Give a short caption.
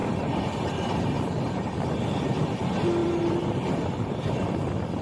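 Passenger train running at speed, with a steady loud noise of wheels on the rails heard at the coach doorway.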